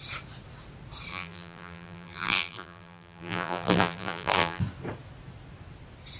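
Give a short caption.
Scissors cutting foam-backed upholstery pieces: irregular snips, with rustling and handling of the material in between.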